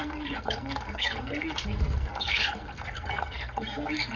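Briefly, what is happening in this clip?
A flock of budgerigars chattering, with many short, irregular chirps and clicks overlapping all the way through.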